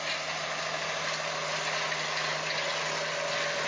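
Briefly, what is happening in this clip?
New Holland T7 tractor running under load while pulling a McHale Fusion 3 Plus combined round baler-wrapper picking up silage grass.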